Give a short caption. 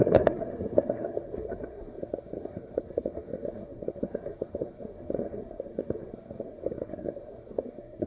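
New Year's fireworks going off all around.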